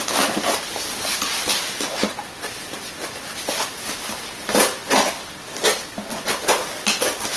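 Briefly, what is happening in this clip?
Cardboard shipping box being cut open with a small blade and its packaging handled: a run of scrapes, small tearing sounds, rustles and knocks.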